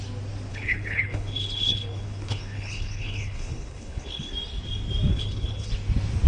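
Small birds chirping in short high notes, with two longer high trills, over a steady low hum.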